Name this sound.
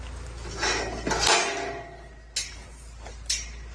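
cattle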